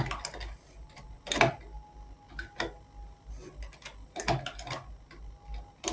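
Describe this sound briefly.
Small metal clicks from a domestic knitting machine's needle bed as stitches are bound off by hand with a transfer tool, one stitch at a time.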